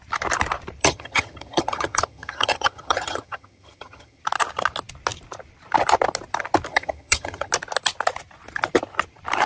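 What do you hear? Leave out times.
Thin plastic packaging crinkling and rustling as small wrapped items are picked up and set down, with many irregular sharp clicks and taps.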